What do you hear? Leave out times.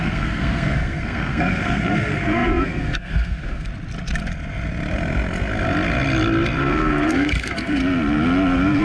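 Motocross dirt bike engine, heard up close from on the bike, revving hard with its pitch rising and falling again and again as the rider twists the throttle and shifts gears. A few sharp knocks cut through here and there.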